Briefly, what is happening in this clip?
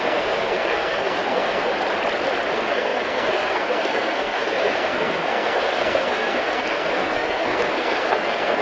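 Small river running high in spring, its water rushing steadily.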